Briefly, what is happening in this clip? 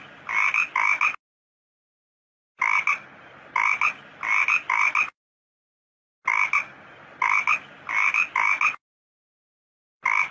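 Toad calls repeating in a loop.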